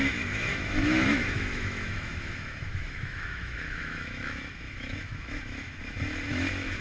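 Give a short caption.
Honda CRF450 motocross bike's single-cylinder four-stroke engine being ridden hard, revving up and down through gear changes, heard from a camera mounted on the bike.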